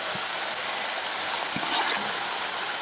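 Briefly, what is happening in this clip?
Creek water running over rocks in the rain.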